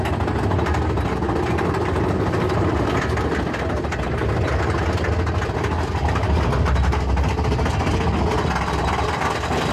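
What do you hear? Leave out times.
Big Thunder Mountain Railroad mine-train roller coaster running on its track and hauled up a chain lift hill: a continuous clatter of many fine clicks.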